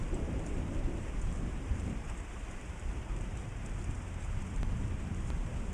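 Rain falling steadily, with a low, uneven rumble underneath.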